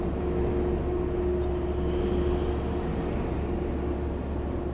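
Heavy truck cruising at highway speed, heard from inside the cab: a steady engine and road drone with a low rumble and a constant hum.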